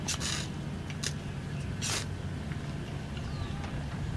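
Ferro rod scraped hard against the spine of a knife: three short, rasping strikes about a second apart. The knife's spine is a poor striker.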